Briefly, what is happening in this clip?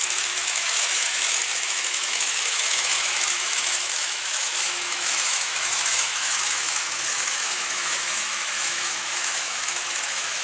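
KATO N-scale 381 series model train running along plastic track: a steady, hissing rush of small wheels on the rails and the motor.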